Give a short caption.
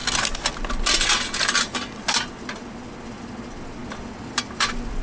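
Scattered light metallic clinks and clicks over a steady low hum.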